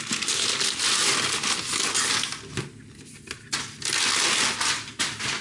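Crinkly white paper wrapping rustling and crumpling as it is pulled off a cardboard box, in two spells with a short lull between.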